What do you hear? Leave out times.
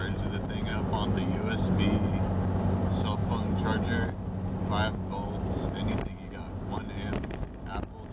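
Steady engine and road drone inside the cabin of a 1998 Jeep Cherokee on the move, with a man's voice sounding in bits over it.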